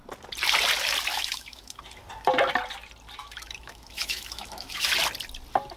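Water splashing in several short bursts as live fish thrash in a plastic basin of water, with a couple of short squeaky tones among the splashes.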